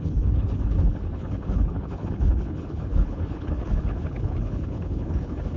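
Car wash water jets spraying the car, heard from inside the cabin as a loud, dense rush with low drumming on the body and glass. It comes on abruptly and stays on.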